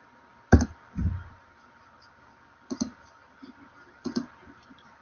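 Computer mouse clicking: about four single, sharp clicks spaced a second or more apart, with near silence between them.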